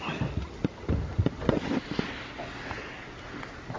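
Irregular light knocks and clicks, a few to the second, from handling as a catfish is hung on a hand scale in an aluminum jon boat.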